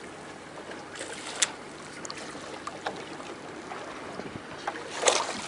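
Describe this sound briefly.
Sea water sloshing against a small fishing boat's hull, a steady wash with scattered sharp clicks and knocks.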